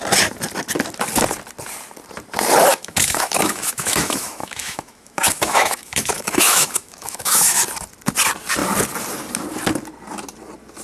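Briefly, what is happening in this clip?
Cardboard boxes of trading cards being handled and slid across a tabletop: an irregular run of scrapes, rustles and knocks.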